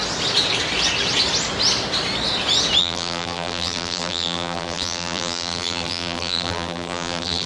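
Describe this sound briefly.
Many small birds chirping in a busy, overlapping chorus over steady low outdoor background noise.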